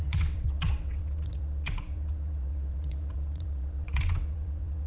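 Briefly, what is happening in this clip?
Irregular computer keyboard and mouse clicks, about ten of them spread unevenly, over a steady low hum.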